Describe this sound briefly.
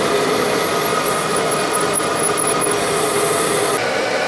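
Metalworking in a workshop: a machine running steadily, with squeaking and scraping of metal on metal.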